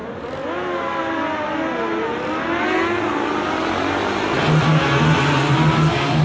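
A motor vehicle engine revving, its pitch gliding down and back up as it grows louder. About four and a half seconds in, a steady pulsing bass beat joins it.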